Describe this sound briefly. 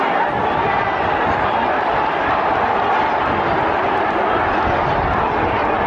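Large racecourse crowd chattering, many voices overlapping in a steady, loud murmur.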